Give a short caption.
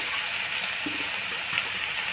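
Boiled chicken pieces frying in hot oil in a nonstick pan.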